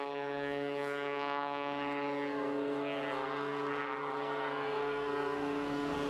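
Cruise ship's horn sounding one long steady blast, starting suddenly and held at a single deep pitch.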